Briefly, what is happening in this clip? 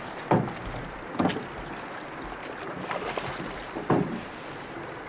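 Oars working a drift boat: about five sudden knocks of the oars, irregularly spaced.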